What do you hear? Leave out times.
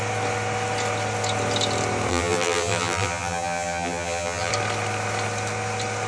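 Stump grinder running steadily under load with a constant deep hum as its cutter wheel grinds a small tree stump.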